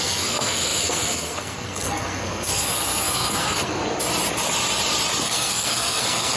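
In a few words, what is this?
aerosol spray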